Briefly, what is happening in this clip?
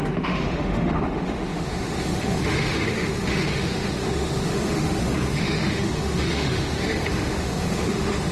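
Puffing Billy narrow-gauge steam locomotive running along the line, its wheels clicking over the rail joints in a steady rhythm over a continuous rumble.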